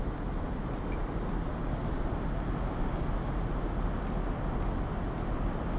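Airbus A380 cabin noise in flight: a steady rushing roar of airflow and engines heard inside the cabin, with a few faint small clicks.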